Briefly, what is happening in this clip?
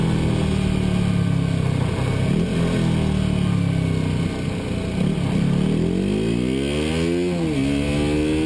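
KTM RC200's single-cylinder four-stroke engine running as the bike rides. It holds steady revs.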